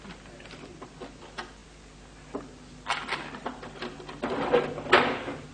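Clattering knocks and clacks of desk work: a few light clicks at first, then louder, closer-spaced knocks from about two and a half seconds in.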